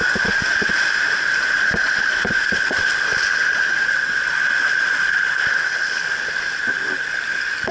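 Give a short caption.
Water rushing and splashing around an inflatable tube riding down a wild-river water slide, steady throughout.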